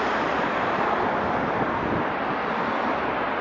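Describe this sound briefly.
Steady rushing outdoor noise with slow swells in loudness, with no distinct events in it.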